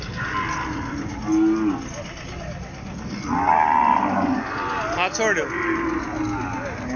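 Cattle mooing: several drawn-out calls, the loudest about three and a half seconds in.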